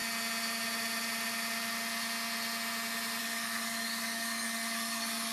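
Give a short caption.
Small electric motors of a rose engine running steadily as it cuts a rosette pattern into a turned wooden dome with a belt-driven cutter on a spherical slide rest. A constant hum with a faint high whine over a steady hiss.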